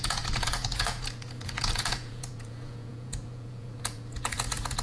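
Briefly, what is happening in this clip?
Typing on a slim, low-profile computer keyboard.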